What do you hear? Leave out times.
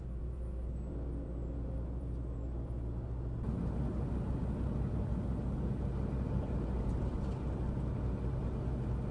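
Steady drone of a semi-truck's engine and tyres at highway speed, heard inside the cab.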